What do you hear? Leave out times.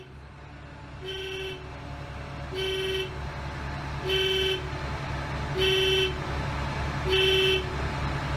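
RM 90GO! mobile impact crusher's diesel engine running steadily and growing louder.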